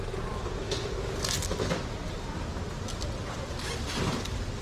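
Steady low rumble of market background noise, with a few brief knocks and clatters about one and a half seconds in, around three seconds, and just after four seconds.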